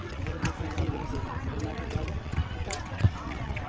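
Background chatter of several people's voices on an open field, over a low irregular rumble, with a single sharp knock about three seconds in.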